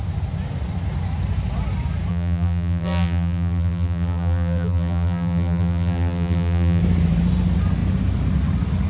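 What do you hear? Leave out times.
Parade vehicles driving slowly past at close range, led by a classic air-cooled VW Beetle.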